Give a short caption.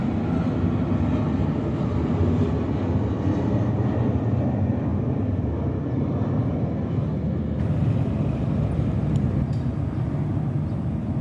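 Twin CFM56 turbofan engines of a Boeing P-8 Poseidon on landing approach with gear down: a loud, steady jet drone that holds the whole time.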